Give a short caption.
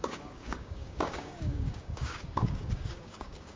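Tennis ball hit back and forth in a rally on a clay court.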